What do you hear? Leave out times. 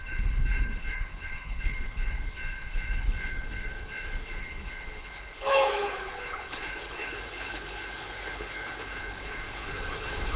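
Victorian Railways T class diesel-electric locomotives running past with a train.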